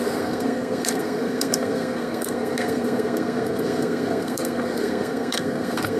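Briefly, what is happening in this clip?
Metal tongs clicking against a glass baking dish and squishing through sauce-coated raw beef ribs as they are turned over.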